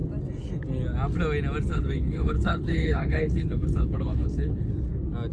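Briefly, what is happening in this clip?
Steady rumble of a car's engine and road noise heard inside the moving car, with people talking over it now and then.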